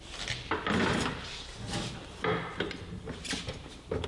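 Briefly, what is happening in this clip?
Hydraulic floor jack being worked under a motorcycle, lifting it slightly: a string of irregular metallic clunks and knocks.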